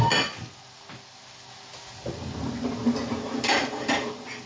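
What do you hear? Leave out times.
Kitchen cookware clatter: a spatula and a ceramic plate knocking against a non-stick frying pan, about half a dozen sharp clacks, some in quick pairs.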